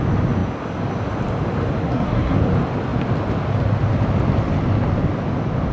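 Steady low rumble of a harbour tugboat's diesel engines as it works alongside a newly launched tanker.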